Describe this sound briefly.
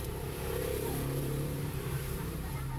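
Rubber bands stretched and snapped around a phone's body.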